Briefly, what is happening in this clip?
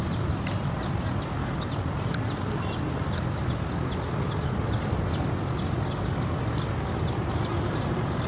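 Outdoor background noise: a steady rumble with a fast, faint high ticking throughout.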